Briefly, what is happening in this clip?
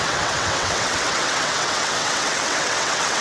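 Poor Fork of the Cumberland River rushing over shallow rocky rapids: a steady hiss of white water.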